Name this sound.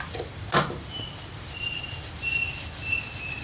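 mouse click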